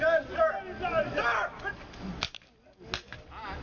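Raised voices, then about two and a half seconds in a quick string of sharp pops: shots fired in a police training scenario at a role-player holding a gun.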